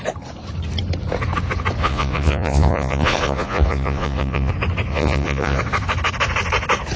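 Chocolate Labrador retriever panting quick and even, hard-breathing after a blood-tracking run. A few low thumps near the middle.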